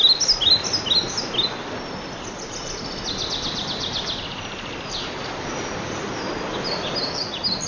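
Small birds chirping in quick runs of short, high notes at the start and again near the end, with a buzzy trill in between, over a faint steady hiss of outdoor ambience.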